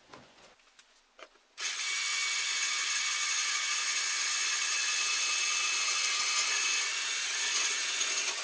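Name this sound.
power drill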